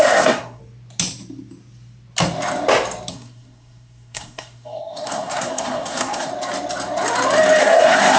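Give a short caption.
Electric sewing machine stitching through felt: a short run.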